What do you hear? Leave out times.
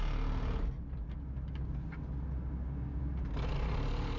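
Hydraulic excavator's diesel engine running steadily, heard from inside the cab, with two surges of hiss-like noise as the hydraulics work the arm.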